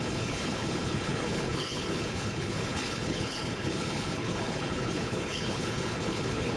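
Industrial coil upender turning its drum with a steel coil clamped inside: a steady, loud mechanical rumble and clatter, with a few brief faint squeaks.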